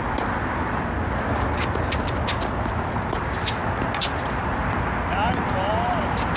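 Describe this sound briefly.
Tennis rally on a hard court.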